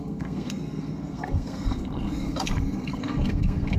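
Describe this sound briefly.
Water lapping against a small wooden fishing boat (bangka) rocking on the sea, with a steady low wash and scattered knocks and clicks on the hull.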